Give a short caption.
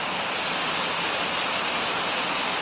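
Steady rain falling on a waterlogged yard, tree leaves and corrugated tin roofs.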